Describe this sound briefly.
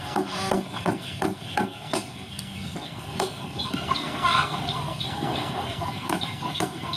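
Cleaver chopping ginger on a wooden chopping block.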